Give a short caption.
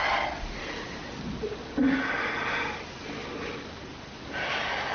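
A woman breathing hard with exertion while pressing a heavy kettlebell overhead.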